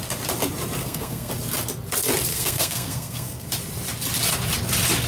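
A cardboard shipping box being opened by hand: tape tearing and cardboard and packing material rustling and crinkling in short scattered bursts, the loudest about one and a half seconds in, over a low steady hum.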